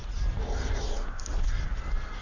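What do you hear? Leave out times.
Outdoor ambience with birds calling now and then, over a steady low rumble of wind on the microphone.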